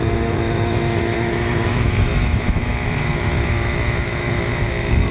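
Small engine of an RC model helicopter running steadily on the ground, a constant buzzing tone, with wind rumbling on the microphone.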